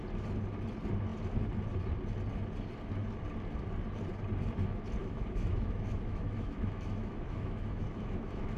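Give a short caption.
Steady wind noise on a bicycle-mounted action camera's microphone during a ride, a low rumble with a hiss above it.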